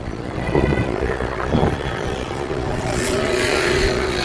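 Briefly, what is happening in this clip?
Steady distant engine drone with a faint whine, under low rumbling gusts of wind on the microphone.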